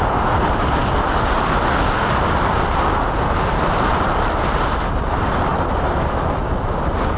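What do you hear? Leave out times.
Steady noise of a car driving slowly over a broken, patched asphalt and cobblestone road: tyre and road rumble with wind on an outside-mounted camera microphone.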